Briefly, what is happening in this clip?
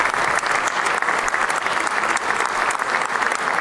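Audience applauding steadily: a dense, even wash of clapping.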